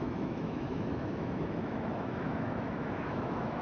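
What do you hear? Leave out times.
Steady road traffic noise with jet aircraft noise mixed in, holding an even level throughout.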